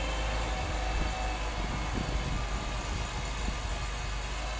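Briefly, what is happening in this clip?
Engine of a homemade wheel loader running as the machine drives and works through snow, its pitch rising and falling with the revs.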